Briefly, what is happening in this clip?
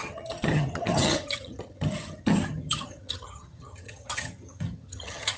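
A person eating rice and fish with the fingers: irregular chewing and wet mouth smacks, with soft clicks as the fingers mix rice on the plate.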